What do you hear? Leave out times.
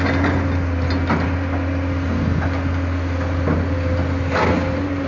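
Crawler excavator's diesel engine running steadily under load as it digs and loads a dump truck, with a pitched whine that shifts now and then.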